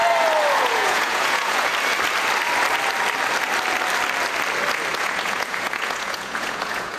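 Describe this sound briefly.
Audience applauding.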